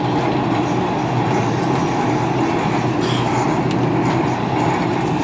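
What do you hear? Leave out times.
Dubai Metro train running along an elevated track, heard from inside the car: a steady rumble of wheels on rails with a faint steady whine.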